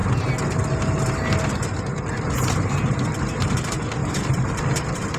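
Steady low rumble of a car's engine and tyres on the road, heard from inside the cabin while driving, with scattered light ticks throughout.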